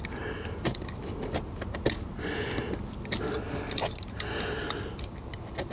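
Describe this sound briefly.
Utility knife blade scraping along a butt joint in LP SmartSide engineered-wood siding, cutting out the last slivers of old caulk. It makes a run of small, irregular clicks and scrapes.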